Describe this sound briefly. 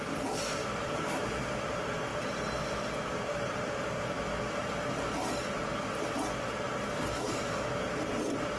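Kitchen knife cutting raw chicken into small chunks on a plastic chopping board.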